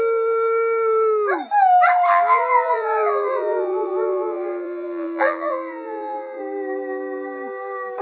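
A dog howling: one long, held howl breaks off, then a new one starts, wavers and slowly slides down in pitch for several seconds. Another howl starts near the end.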